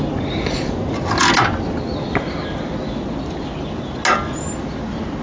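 Handling noises on a tube-TV chassis: a brief scrape about one and a half seconds in and a sharp metallic click a little past four seconds, over a low steady hiss.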